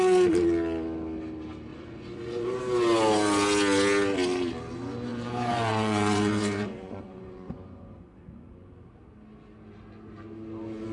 Castle Donington, UK - British Motorcycle Grand Prix 2003 ... moto grandprix ...
British Motorcycle Grand Prix 2003 ... Qualifying part one ... 990s and two strokes ... one point stereo mic to minidisk ...
Derby, UK, 12 July 2003